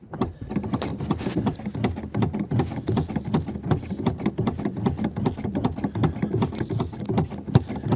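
Handling noise: rapid, irregular clicks and rustling as a snow-covered sneaker is worked off the foot in a vehicle footwell, with clothing brushing the microphone. The engine is not running.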